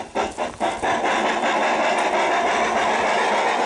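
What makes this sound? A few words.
model train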